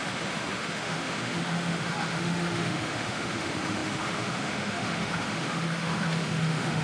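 Pond spray fountain's water falling back onto the pond, a steady rain-like hiss, with a faint low hum coming and going underneath.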